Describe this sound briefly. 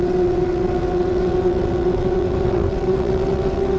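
Kawasaki ZX-25R's 249 cc inline-four engine through an SC-Project titanium exhaust, pulling under throttle.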